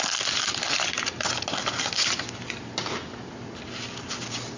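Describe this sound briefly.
Wax paper wrapper of a 1990 Donruss baseball card pack being torn open and crumpled.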